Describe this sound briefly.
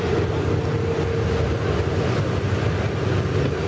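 Legends race cars' motorcycle engines running on the track, several engines at once, their pitches rising and falling as they are revved and eased off, over a steady low rumble.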